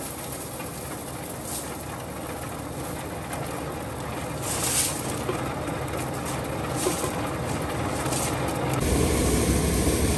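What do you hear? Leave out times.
Tractor-powered maize sheller running steadily while shelled kernels pour out.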